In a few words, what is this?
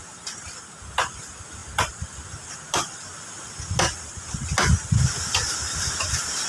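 wooden poles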